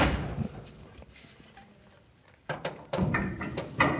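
Metal clunks of an Ididit steering column and its mounting clamp being handled and fitted under a truck dash: one knock just after the start, then a cluster of knocks and clicks over the last two seconds.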